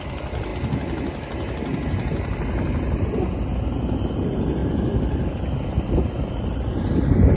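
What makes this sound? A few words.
boat engine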